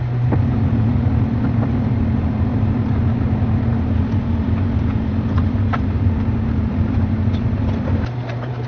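A steady low machine hum that drops to a quieter, steadier hum about seven and a half seconds in, with a few light clicks.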